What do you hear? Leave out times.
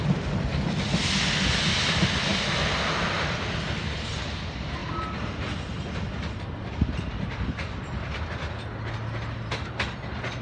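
Container freight train's flat wagons rolling past and away over points, wheels clattering and rumbling, fading steadily as the train recedes.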